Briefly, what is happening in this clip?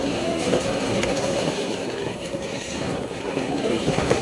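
Mountain bike riding fast down a snowy trail: wind rushing over the action camera's microphone and tyres rolling over snow, with scattered clicks and knocks from the bike.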